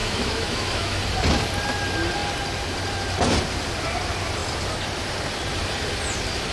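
Steady running drone of a road vehicle with a low hum, broken by two sharp knocks about two seconds apart. A faint held tone sounds briefly between the knocks.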